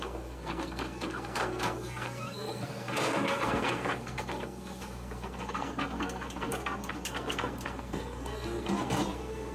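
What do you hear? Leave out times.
Hydraulic excavator's diesel engine running steadily under work, with repeated clanks and knocks from the machine as it works the soil.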